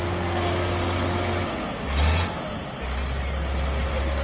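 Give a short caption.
Tractor diesel engine running with a steady low drone.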